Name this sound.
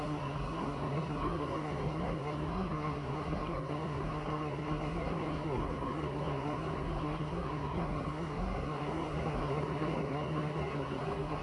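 diesel locomotive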